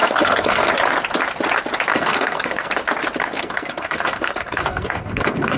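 A small group of people applauding, with dense, irregular hand claps that fade out near the end.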